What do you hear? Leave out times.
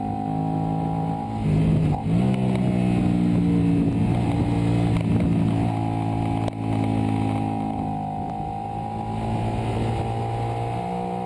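Suzuki SV650's V-twin engine running hard on track. Its pitch climbs under acceleration and steps down at gear changes.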